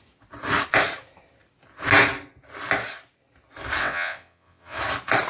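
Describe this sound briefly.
Kitchen knife dicing an onion on a wooden cutting board.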